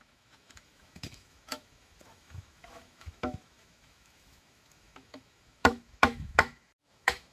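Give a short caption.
Machete blade chopping into green bamboo: sharp knocks, often two in quick succession, at irregular intervals.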